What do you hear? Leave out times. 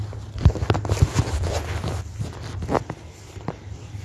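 Footsteps and rustling of someone walking, with irregular clicks and scuffs.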